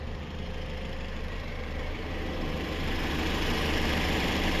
Sound effects > Other mechanisms, engines, machines
clip auto (18)
Auto, Avensis, Toyota